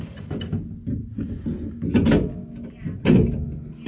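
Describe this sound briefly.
Scattered knocks and clicks of metal parts being handled.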